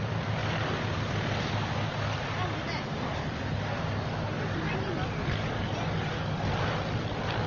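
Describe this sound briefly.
Douglas C-47/DC-3 Dakotas taxiing past on grass, their twin radial engines and propellers running with a steady low drone.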